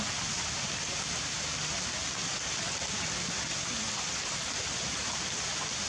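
Steady, faint outdoor background hiss, with a few light ticks scattered through it.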